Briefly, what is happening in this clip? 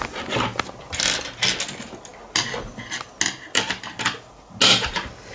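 K'nex plastic rods being snapped into connectors and plastic pieces handled on a wooden tabletop.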